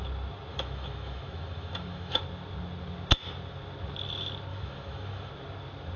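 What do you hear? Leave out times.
Scattered sharp metal clicks and clinks as clutch steels and a drum are seated by hand into a CD4E automatic transmission case.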